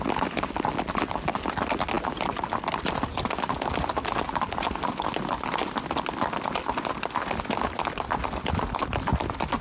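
Hoofbeats of several ridden horses moving together: a steady, uneven clatter of strikes that cuts off suddenly near the end.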